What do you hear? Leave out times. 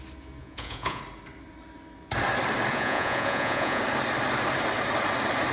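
Compak electric coffee grinder running, grinding beans into the portafilter held in its fork.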